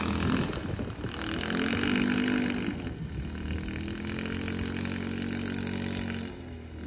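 Quad bike (ATV) engine running as it rides over sand. Its revs rise and fall about one and a half seconds in, then settle to a steadier, lower note before the sound cuts off abruptly near the end.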